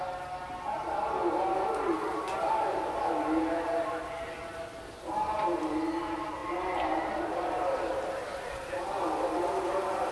Fanshucuo, Shuilin Township - The sound of the small village radio
The sound of the small village radio, Fish Cargo Market Radio
Zoom H2n MS +XY
Shuilin Township, 雲151鄉道, January 2017